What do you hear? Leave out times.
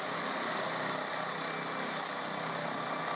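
Air ambulance helicopter's turbine engines and rotor running loud and steady.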